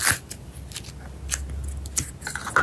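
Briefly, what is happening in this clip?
Glossy slime being peeled out of its containers and handled onto a tray of slime: sticky tearing and crackling with many sharp clicks and pops, in bursts with short pauses.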